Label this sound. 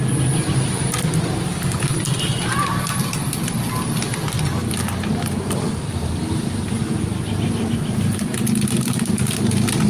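traffic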